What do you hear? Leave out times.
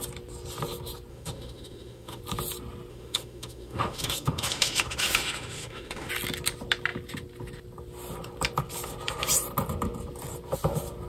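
A sheet of origami paper being folded by hand: irregular rustling and crinkling as it is lifted and turned, scratchy rubs as the folds are creased flat against the table, and small clicks from fingers and paper tapping the tabletop.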